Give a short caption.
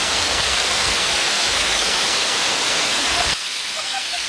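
Girlevik Waterfall's cascades rushing over rock: a steady, even noise of falling water.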